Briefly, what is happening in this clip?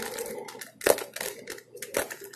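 Plastic Rubik's cube layers being turned by hand: a run of faint, irregular clicks and clacks as the faces snap round.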